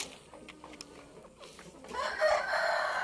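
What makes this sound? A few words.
rooster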